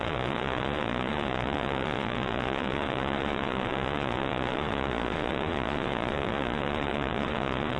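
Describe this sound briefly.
Loud, steady rush of airflow over a wing-mounted camera's microphone on a flying radio-controlled model plane.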